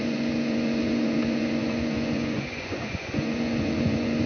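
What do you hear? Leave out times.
Anet A6 3D printer printing in PLA: its stepper motors whine at a few steady pitches over a constant hiss.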